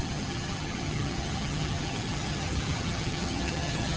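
Car engine idling: a steady low rumble.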